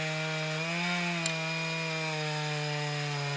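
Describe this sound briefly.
Chainsaw on an Alaskan chainsaw mill ripping lengthwise through a log at full throttle, a steady high engine note whose pitch dips briefly several times.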